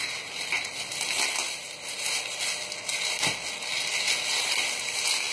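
Plastic packaging crinkling and rustling as vacuum-packed, plastic-wrapped clothes are pulled from a plastic shipping bag, with scattered light crackles and a soft knock about three and a half seconds in.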